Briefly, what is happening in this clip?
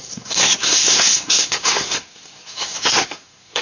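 Paper rustling in several short bursts as a letter is opened by hand.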